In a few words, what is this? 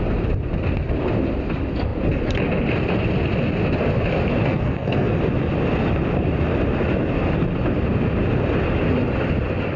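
building implosion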